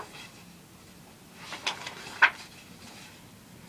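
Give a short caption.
Pages of a new softcover logbook being turned by hand: a few short paper rustles and flicks.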